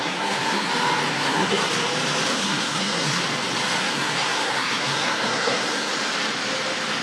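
Tri-ang 00-gauge model trains running on the layout, the diesel railcar among them: a steady rumble of wheels on the track under a faint whine from the electric motors that wavers in pitch.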